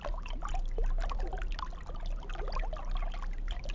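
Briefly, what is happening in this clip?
Running water pouring and trickling steadily, with many small bubbling splashes.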